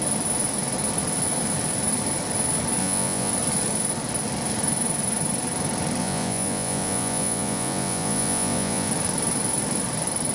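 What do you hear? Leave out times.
CO2 galvo laser marking machine running as it perforates paper: a steady rushing machine noise with a thin, high-pitched whine.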